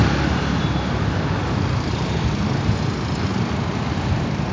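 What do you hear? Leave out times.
City street traffic: a steady low rumble of vehicles.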